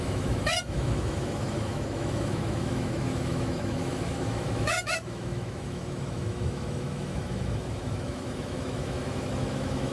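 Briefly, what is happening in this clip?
Bus engine running steadily at highway speed, heard from inside the cab, with a horn sounding on and off.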